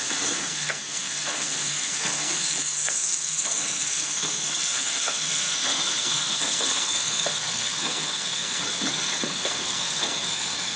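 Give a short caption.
Hang 150-08 automatic double-head ring-binder riveting line running: a steady hiss over a clatter of small knocks and clicks.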